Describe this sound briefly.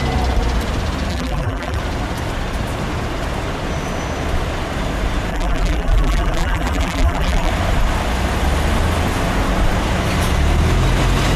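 Road traffic on a busy city street.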